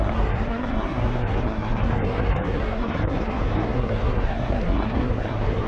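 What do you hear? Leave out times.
A large waterfall in full flow after heavy rains: a steady, dense rush of falling water with a strong low rumble.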